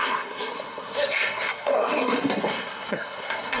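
A stainless steel bowl used as a makeshift lid clanking and scraping against a metal steamer pot, with a couple of sharp metal knocks and some ringing, over a hiss of sizzling from the hot pot.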